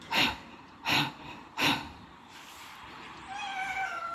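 Domestic cat meowing: one drawn-out, fairly soft meow starting about three and a half seconds in. Before it come three short, sharp, sneeze-like puffs in the first two seconds, about three-quarters of a second apart, and these are the loudest sounds.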